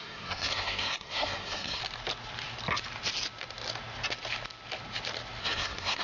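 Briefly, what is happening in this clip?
A crinkly wrapper being crushed in a hand-worked Lego brick compactor.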